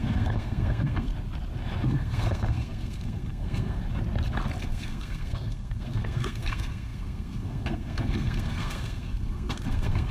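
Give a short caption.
Wind buffeting the microphone and water slapping against the hull of a small fishing boat rocking on choppy sea, a dense low rumble broken by irregular knocks.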